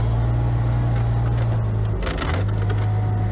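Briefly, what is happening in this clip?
A vehicle's engine and road noise heard from inside the cabin while driving on snowy streets.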